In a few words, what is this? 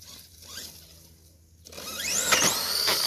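RC car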